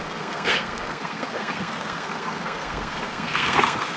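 Small mountain stream flowing, a steady rush of water, with a louder swell of rushing noise near the end.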